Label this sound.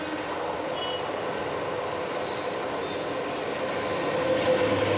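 train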